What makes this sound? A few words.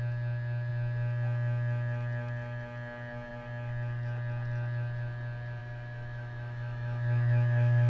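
hum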